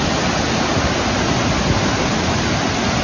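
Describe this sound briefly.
Waterfall's falling water: a steady, dense rushing noise with no other sound standing out.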